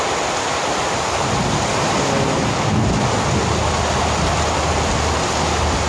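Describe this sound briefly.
Heavy downpour: a steady hiss of rain pouring onto the street and roofs, with water running off the roof edge.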